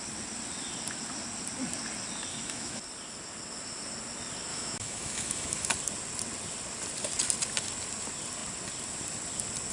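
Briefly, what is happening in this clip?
Steady high-pitched trilling of insects in the open air, with a few faint short chirps.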